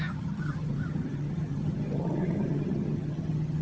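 A steady low hum, like a motor running, with a few faint short bird-like chirps over it.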